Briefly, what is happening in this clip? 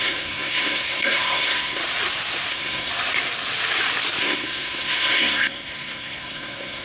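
Onions, green chillies and freshly added chopped tomatoes sizzling in hot coconut oil and ghee in a wide uruli pan as they are stirred.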